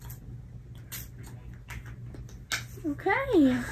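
Mario Badescu facial spray (aloe, herbs and lavender) pumped by hand onto a face: a few short hissing spritzes of mist, then a brief spoken 'okay' near the end.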